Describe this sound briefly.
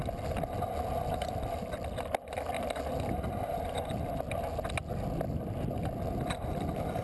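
A bike being ridden along a rough dirt trail: a steady drone over a shifting low rumble, with scattered knocks from the bumpy ground.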